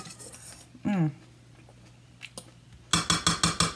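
Metal spoon clinking against a stainless steel mixing bowl: a few single clinks, then near the end a quick run of about eight loud ringing taps on the bowl in under a second, as the spoon is knocked clean on the rim.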